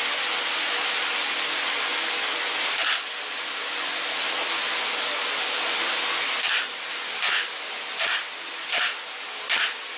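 Pneumatic nail gun firing into a wooden frame to fasten wire mesh, each shot a sharp hiss-and-snap. One shot comes about two and a half seconds in, then a quick run of about six, spaced under a second apart, over a steady background hiss.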